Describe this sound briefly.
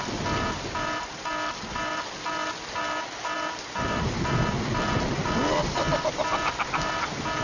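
Thunderstorm.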